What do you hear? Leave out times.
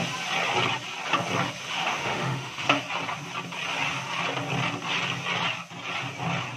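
Metal ladle clicking against a large metal cooking pot as the rice water is stirred over a wood fire.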